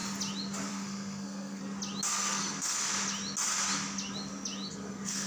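Hydraulic scissor lift being lowered with a small pickup truck on its platform: a steady low hum throughout, broken by several sudden bursts of hiss. Short rising bird chirps come and go over it.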